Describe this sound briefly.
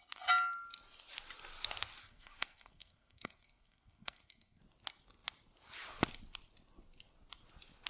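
Irregular crunching, rustling and sharp clicks from hands handling food and gear while cooking over a campfire.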